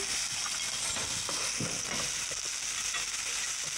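Leeks and turnips sizzling steadily in saucepans as they caramelize with sugar, with a few light knocks of a utensil against a pan.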